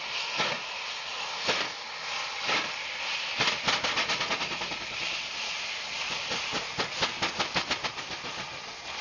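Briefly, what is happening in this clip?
Steam locomotive 3801 (a C38-class Pacific) working hard at low speed, its exhaust chuffing in slow, separate beats.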